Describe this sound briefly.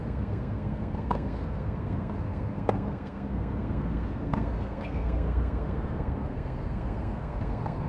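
Tennis rally on a clay court.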